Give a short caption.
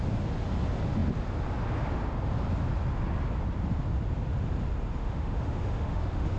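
Car driving, heard as a steady rumble of wind and road noise with wind buffeting the microphone. It swells slightly now and then.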